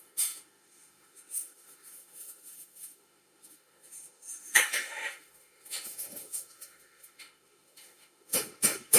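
Black peppercorns tipped from a small bowl into a stone mortar, rattling in about four and a half seconds in, with light clicks and ticks around it. Near the end come several sharp knocks as a pestle starts pounding the pepper and cumin seeds in the stone mortar.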